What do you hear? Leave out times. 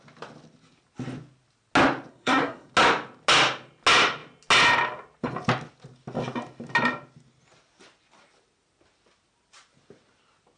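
Sharp knocks on a forged iron holdfast set in a wooden workbench, some with a short metallic ring.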